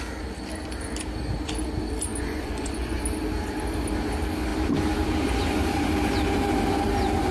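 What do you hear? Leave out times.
WAP-7 electric locomotive hauling LHB coaches approaches and passes at speed, sounding its horn in one long continuous note that dips in pitch as it ends.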